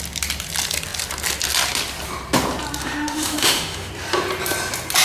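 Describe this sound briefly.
Crinkling, rustling handling noise in short irregular bursts, as of something soft and crinkly being crumpled and moved about.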